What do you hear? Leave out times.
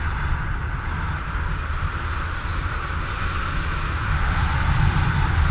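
Wind rushing over the microphone of a camera on a paraglider in flight.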